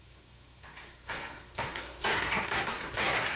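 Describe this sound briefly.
Kitchen knife chopping an onion on a cutting board.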